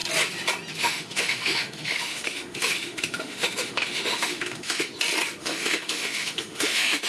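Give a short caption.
Aluminium screed bar scraping and grating over wet cement mortar and the edges of the form as it is worked back and forth.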